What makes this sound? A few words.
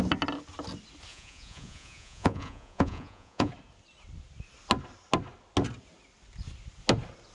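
hammer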